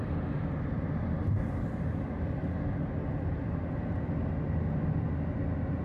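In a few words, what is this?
car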